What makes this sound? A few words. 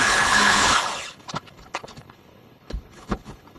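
workshop tool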